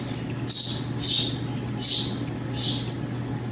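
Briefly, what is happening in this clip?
A small bird chirping.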